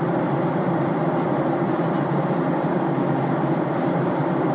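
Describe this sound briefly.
Steady drone of an airliner's cabin in level flight: engine and airflow noise with a few low steady hum tones, unchanging throughout.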